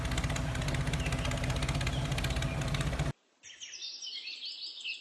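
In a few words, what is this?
tractor engine, cow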